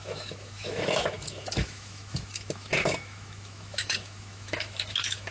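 Small metal clinks and knocks from a sheet-metal project box being handled as wired switches are fitted into it: scattered sharp taps, the loudest about two and a half seconds in.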